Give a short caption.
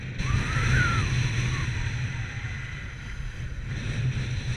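Wind rushing over an action camera's microphone and skis hissing over packed snow on a fast downhill run.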